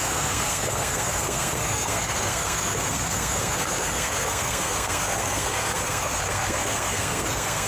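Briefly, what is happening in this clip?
Steady rush of running water in a penguin pool.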